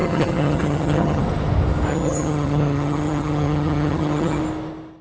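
Hydraulic excavator working a steel shear, its engine running steadily with a constant hum and a few light knocks. The sound fades out near the end.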